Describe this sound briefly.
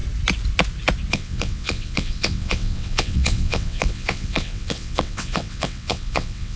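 A knife chopping at a thin wooden stick held upright on a tree-stump block.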